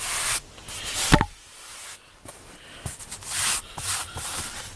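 Hand and a rubber grooming brush rubbing over a carpeted foam floor mat in short scrubbing swishes, with one sharp knock about a second in.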